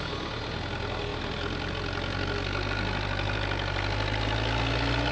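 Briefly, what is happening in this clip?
Zetor 7711 tractor's four-cylinder diesel engine labouring through deep mud under load, growing steadily louder as it approaches.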